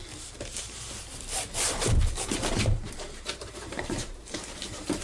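Foil card packs being pulled out of a cardboard hobby box: handling knocks and rustles, with two louder ones about two and three seconds in and a few light clicks near the end.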